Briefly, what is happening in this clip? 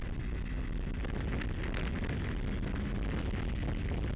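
Wind buffeting the microphone of a moving Suzuki V-Strom motorcycle.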